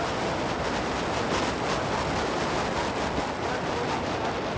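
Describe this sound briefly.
Hero Splendor Plus single-cylinder motorcycle engine running steadily while riding at road speed, mixed with wind buffeting the microphone.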